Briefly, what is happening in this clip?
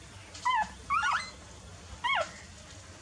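Newborn puppies whimpering and squeaking while nursing.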